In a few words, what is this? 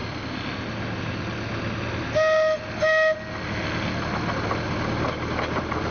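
locomotive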